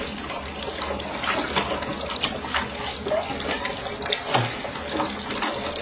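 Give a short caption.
Tap water running steadily into a sink, splashing.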